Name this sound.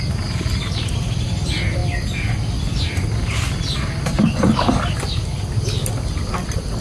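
insects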